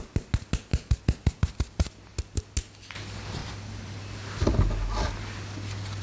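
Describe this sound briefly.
Flour being sifted through a stainless-steel mesh sieve into a glass mixing bowl, with light clinks of metal on glass and soft knocks.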